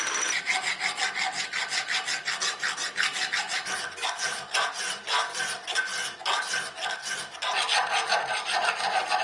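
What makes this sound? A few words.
file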